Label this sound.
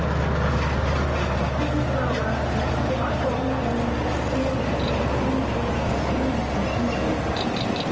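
truck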